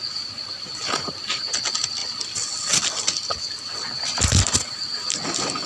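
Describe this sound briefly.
Rustling and light knocks of something being handled and moved.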